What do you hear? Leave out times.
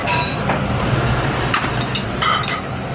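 Commercial kitchen noise: a steady low rumble from the bank of gas burners heating earthenware soup pots.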